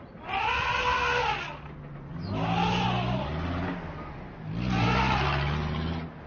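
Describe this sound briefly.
A string of different animal calls, one after another.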